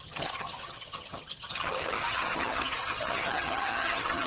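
Running water splashing, growing louder and steadier about two seconds in.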